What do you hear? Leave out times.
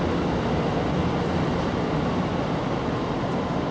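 Steady low outdoor background rumble with no distinct events.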